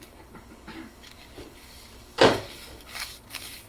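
A single sharp knock about two and a half seconds in, with faint clicks and light rustling of small objects being handled around it.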